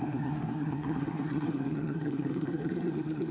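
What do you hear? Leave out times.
2016 Ford Mustang GT's 5.0-litre V8 idling steadily at the tailpipes, running through an exhaust with an H-pipe in place of the resonator. The clamped H-pipe joints leak a little exhaust.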